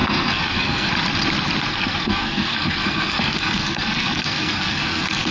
Šlavantai, Lithuania - Ants marching along a twig
Dual contact microphone recording of a twig, with a line of ants marching along back and forth. Impact of wind pressure can also be heard.